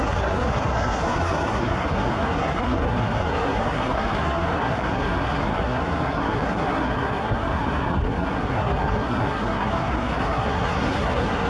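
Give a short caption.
Steady traffic noise from a highway interchange, a continuous even rush of passing vehicles with a few brief louder swells later on.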